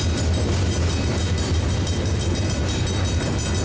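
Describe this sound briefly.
Freight cars rolling slowly through a grade crossing, a steady low rumble with wheel clatter, while the crossing's Griswold mechanical bell rings continuously.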